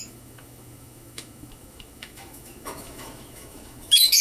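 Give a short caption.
Peach-faced lovebird giving short, high-pitched chirps.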